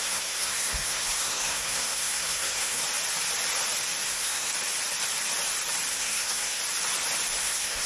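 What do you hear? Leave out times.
Water pouring down a tall three-tiered waterfall, about 72 m high: a steady, even rush with no break.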